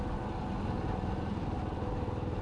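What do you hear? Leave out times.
Motorbike engine running while riding on a wet road, its note rising and falling with speed. A faint short beep repeats at an even pace throughout.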